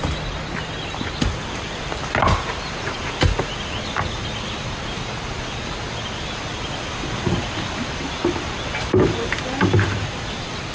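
A shovel blade and stones knocking during digging: a handful of sharp clinks and thuds, the two loudest about two seconds in and just before nine seconds in.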